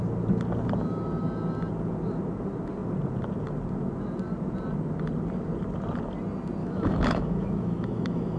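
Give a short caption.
Car driving along a road, heard from inside the cabin: a steady engine hum and road noise.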